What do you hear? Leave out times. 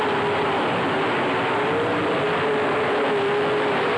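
Several dirt late model race cars' V8 engines running on the track, a steady mass of engine noise with one engine's pitch wavering up and down as the cars go around.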